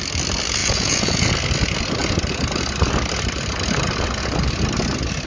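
Boat engine running steadily, with wind and sea noise on the microphone.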